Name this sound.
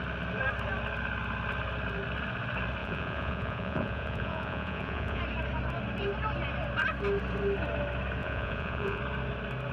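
skid steer loader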